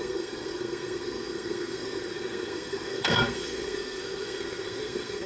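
Steady low sizzle of a covered frying pan of seafood stewing on a gas stove, with one sharp clink of cookware a little over three seconds in.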